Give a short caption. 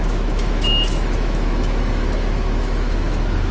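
A 2009 New Flyer D40LFR transit bus under way, heard from on board.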